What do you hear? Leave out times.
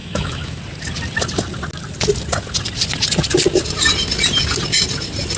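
Hands handling and breaking open ripe kadam (Neolamarckia cadamba) fruits.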